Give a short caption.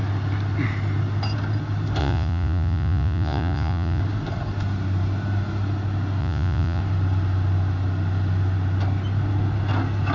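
Komatsu PC300 excavator's diesel engine running steadily under hydraulic work, with several sharp knocks of the bucket on rock.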